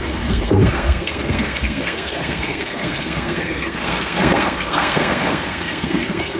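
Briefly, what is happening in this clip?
Hot water splashing and streaming as boiled radish greens are lifted out of an iron cauldron, with a few short knocks of handling.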